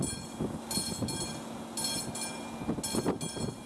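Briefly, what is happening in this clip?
A level crossing's classic electromechanical warning bell ringing in steady, evenly spaced strokes.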